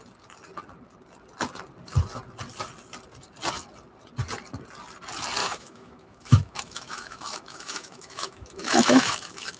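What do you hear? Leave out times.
Clear plastic packaging crinkling and rustling in irregular bursts as a sealed bag is peeled open and a plastic-wrapped towel is pulled out of it.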